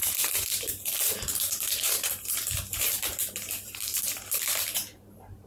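Plastic packaging crinkling and rustling as a small packet is worked open by hand, stopping about four and a half seconds in.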